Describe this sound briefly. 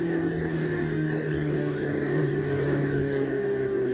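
Sport motorcycle engine heard from on board at track speed, its pitch rising and falling with the throttle.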